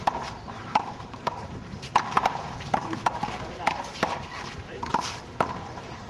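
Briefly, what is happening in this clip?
One-wall handball being played: the rubber ball slaps sharply and irregularly off the hand, the concrete wall and the ground, many short smacks, with players' voices calling out.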